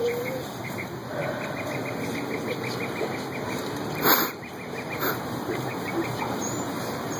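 Outdoor ambience with a few faint short chirps and whistles, and a single sharp knock about four seconds in.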